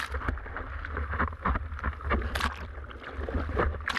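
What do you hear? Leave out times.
Whitewater rushing and splashing right over a board-mounted action camera in heavy surf, with a steady deep rumble of water and wind buffeting the microphone and many short splashes of spray hitting the housing.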